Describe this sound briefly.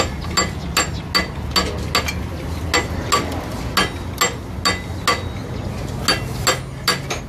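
Steel hammer blows on the steel shafts of a Hino truck's manual gearbox.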